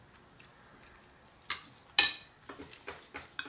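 Cutlery clinking against a glass dish: two sharp clinks about half a second apart near the middle, the second the louder with a short ring, then several lighter taps.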